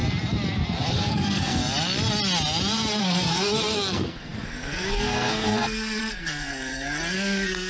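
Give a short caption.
Kawasaki KX 85 single-cylinder two-stroke motocross bike being ridden hard.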